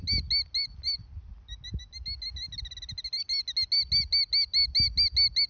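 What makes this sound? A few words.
killdeer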